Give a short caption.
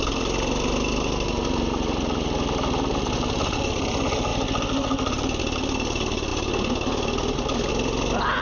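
Small pit bike engine running under way, its pitch rising and falling with the throttle, with wind noise over the microphone.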